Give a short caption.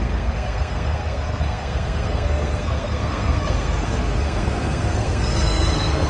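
Diesel-hauled freight train, the DD55 locomotive with loaded Koki flat wagons, moving along the track.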